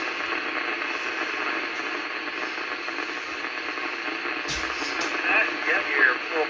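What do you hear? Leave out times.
Ten-metre FM radio signal hissing steadily through an Icom IC-746PRO transceiver's speaker, with a few sharp pops.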